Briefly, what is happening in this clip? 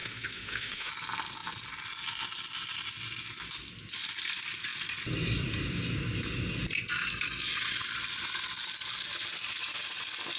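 An egg sizzling and crackling as it fries in oil in a small pan.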